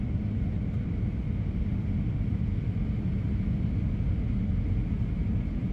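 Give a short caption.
Airbus A320 cabin noise on final approach, heard at a window seat beside the engine: a loud, steady low roar of engine and airflow with a faint steady whine over it.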